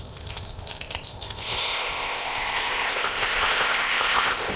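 Marinated shrimp going into a pan of hot butter and olive oil with garlic cloves. About one and a half seconds in, a loud sizzle starts as the wet shrimp hit the fat, and it holds steady.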